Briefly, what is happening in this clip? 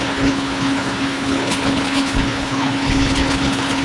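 Voxelab Aquila Pro 3D printer homing slowly: its motors and fan make a steady hum with one clear held pitch.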